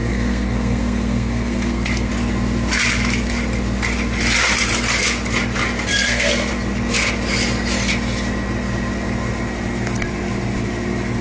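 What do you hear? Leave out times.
Steady motor hum.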